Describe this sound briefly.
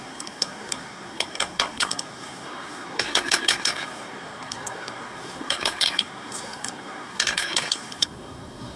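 Steel screwdriver tip picking and scraping at the trigger-guard opening of a rough cast-aluminum gun: short bursts of rapid sharp metallic clicks with pauses between them.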